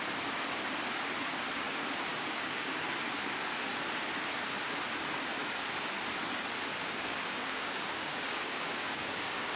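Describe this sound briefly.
Steady rush of water from a small waterfall and the stream running over rock below it, an even hiss that holds throughout.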